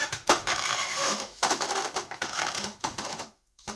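Beyblade Burst top (Ogre O5) spinning and grinding across a plastic stadium floor: a dense, rattling scrape that breaks off about three and a half seconds in. A couple of short clicks near the end.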